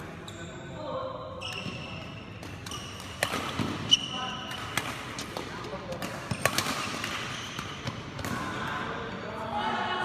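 Badminton rally: rackets striking a shuttlecock in a string of sharp cracks from about three seconds in until near the end, with sneakers squeaking on the court floor.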